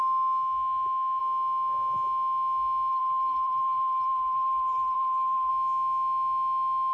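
NOAA Weather Radio warning alarm tone, a single steady 1050 Hz tone, sounding from the small speaker of a Midland handheld weather radio. It comes on suddenly and holds at an even pitch and level. It is the alert that a National Weather Service warning is about to be read, here a severe thunderstorm warning.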